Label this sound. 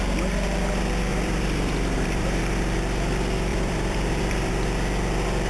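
hum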